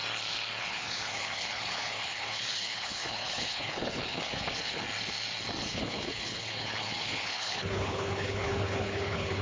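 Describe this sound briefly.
Heavy agricultural trenching machines running steadily while cutting drainage trenches and laying tile pipe: a continuous engine drone.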